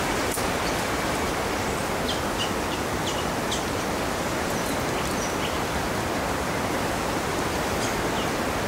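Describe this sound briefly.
Wind rustling through the leaves of a swamp forest canopy as a steady hiss.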